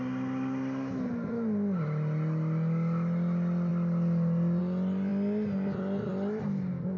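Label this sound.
car burnout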